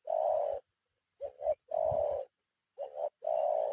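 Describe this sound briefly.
Spotted dove cooing.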